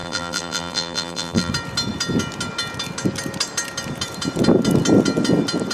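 Railroad crossing bell ringing in even strokes, about three a second, as the crossing signals are activated for an approaching train. A low rumble swells underneath from about one and a half seconds in and is loudest near the end.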